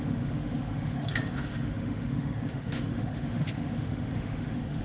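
An egg opened over a glass bowl of flour and worked in by hand: soft crumbly rubbing with a few light clicks, over a steady low hum.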